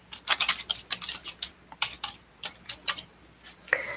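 Typing on a computer keyboard: a faint run of irregular keystrokes as a short name is entered.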